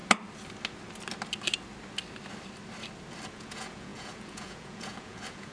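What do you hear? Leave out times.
Precision screwdriver working screws out of an Ultimaker 3 3D printer's bottom panel.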